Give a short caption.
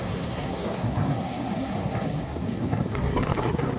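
Boeing 737-800 jet engine and airflow noise heard from inside the passenger cabin: a loud, steady rumble with a faint whine.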